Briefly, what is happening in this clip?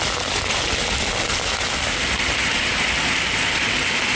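Rain falling steadily, with scattered taps of drops.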